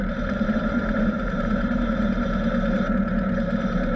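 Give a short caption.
Engine of a Hymas 470 tractor backhoe running steadily while its front loader works.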